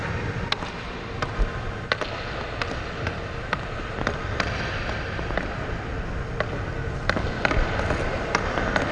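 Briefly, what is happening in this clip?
Ice hockey skates scraping and gliding on rink ice, with frequent sharp clicks and knocks of a hockey stick handling pucks.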